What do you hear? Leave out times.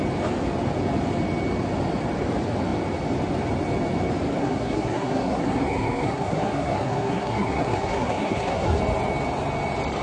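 Steady din of a fruit-canning line's washing and grading machinery running, with a thin, steady high whine through it.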